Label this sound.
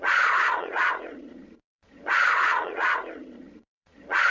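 big cat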